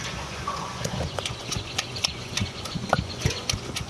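Pomegranate arils being sorted by hand in a perforated stainless steel colander and basin: irregular light clicks and taps of seeds and fingers against the metal.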